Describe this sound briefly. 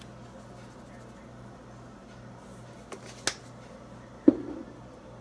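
Plastic garlic powder shaker being handled and shaken over a skillet: a few light clicks and rattles.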